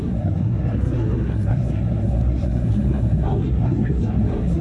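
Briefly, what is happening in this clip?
Steady drone of engine and road noise heard from inside a moving road vehicle at highway speed, with indistinct voices of passengers in the background.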